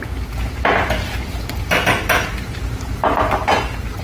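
Kitchen utensils and dishes clattering: several short, separate clinks and knocks, spread over a few seconds.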